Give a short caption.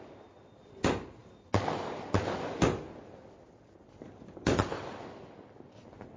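Multi-shot aerial firework cake (a 'fireshot') firing shell after shell.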